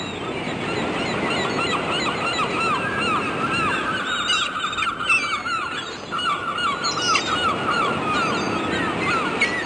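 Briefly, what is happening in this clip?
A flock of waterbirds calling: many short overlapping calls, one after another, over a steady background noise.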